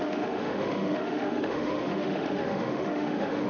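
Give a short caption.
Power hammer running steadily, its dies striking red-hot steel in a fast, even run of blows as a bar is drawn down to round, with a steady hum underneath.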